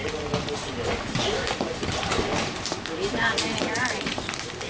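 Large hailstones striking the ground and nearby surfaces in scattered sharp knocks.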